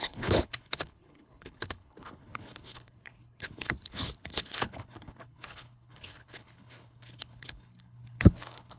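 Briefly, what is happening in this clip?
Irregular crackling, scraping and rustling of handling close to a phone's microphone.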